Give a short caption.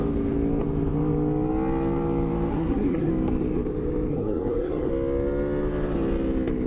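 Aprilia RSV4 V4 engine with a Yoshimura exhaust, heard onboard, its pitch rising and falling again and again as the throttle is opened out of each curve and rolled off into the next. Steady wind rush on the microphone runs underneath.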